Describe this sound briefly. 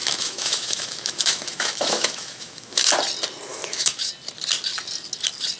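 Fresh roses being handled and set into an arrangement: soft rustling and crinkling of leaves and petals, with scattered sharp clicks and snaps.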